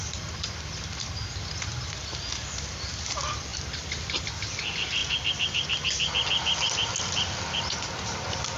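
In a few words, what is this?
rooster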